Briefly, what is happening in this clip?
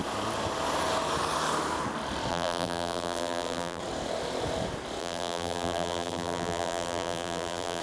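A bicycle being ridden on an asphalt road, heard from a handlebar-mounted camera: a continuous rumble of tyre and wind noise with frequent small knocks from bumps.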